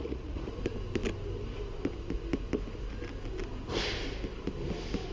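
A sneaker being handled: scattered light clicks and taps as it is turned over in the hands, and a brief rustle about three and a half seconds in as the upper is squeezed. A steady low hum runs underneath.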